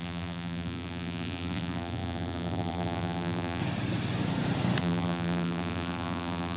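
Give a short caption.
A motor vehicle engine.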